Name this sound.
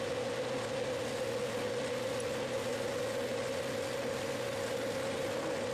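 metal lathe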